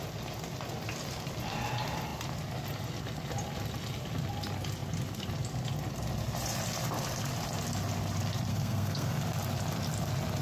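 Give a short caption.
Potato-vegetable tikkis coated in cornflour batter deep-frying in a kadai of hot oil: a steady sizzle full of fine crackles.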